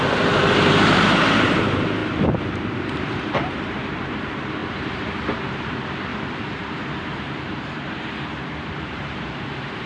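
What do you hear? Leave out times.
Steady road traffic.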